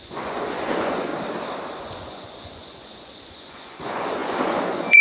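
Wind buffeting the microphone in two soft gusts, then near the end a shot timer's start beep: one loud, steady, high-pitched beep about half a second long, the signal to draw the pistol.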